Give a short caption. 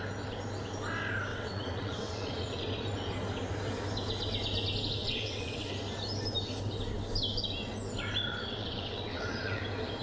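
Forest ambience: small songbirds chirping and trilling on and off over a steady background hiss with a low hum beneath.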